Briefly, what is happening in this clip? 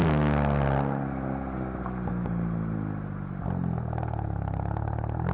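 Loud exhaust note of a 2015 Volkswagen GTI's 2.0-litre turbocharged four-cylinder with the rear muffler removed, heard right at the tailpipe. It makes several hard pulls, the pitch climbing through each gear and dropping sharply at each upshift. Between pulls come quieter stretches off the throttle.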